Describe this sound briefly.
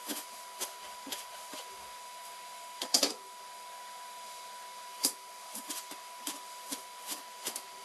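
Irregular clicks, knocks and clinks of seafood, utensils and dishes being handled during food preparation, over a steady high-pitched hum.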